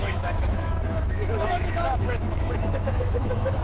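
Steady low rumble of road and engine noise inside a moving van's cabin, with people's voices talking and shouting over it.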